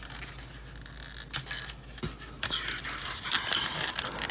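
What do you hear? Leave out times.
Plastic transforming robot figure being picked up and handled, its parts clicking and knocking with short rustles.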